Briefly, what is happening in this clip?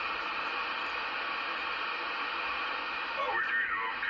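Galaxy DX959 CB radio on channel 28 (27.285 MHz) receiving a steady static hiss.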